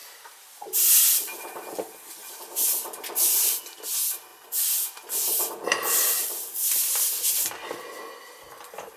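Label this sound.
torch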